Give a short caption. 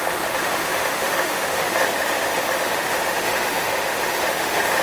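Ford 1.9-litre four-cylinder engine idling with a knock from the bottom end, its note dipping and changing several times as spark plug wires are pulled one cylinder at a time. The knock changes most with number one cylinder cut out, which points to a rod bearing or piston problem: rod knock.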